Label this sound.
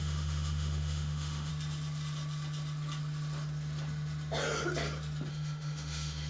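electric guitar rig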